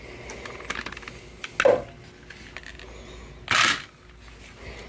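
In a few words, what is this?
cordless drill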